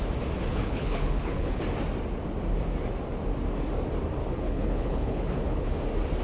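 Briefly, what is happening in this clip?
Steady deep rumble of a train carriage running on its rails, heard from inside.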